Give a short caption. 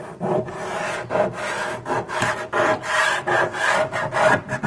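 Drawing tool scratching on a wooden cabinet panel while tracing the cut lines for the appliance openings.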